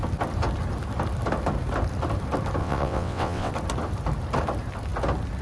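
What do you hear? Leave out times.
Steady rain falling.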